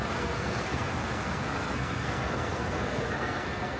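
Steady low rumble of outdoor city noise, with wind buffeting the microphone.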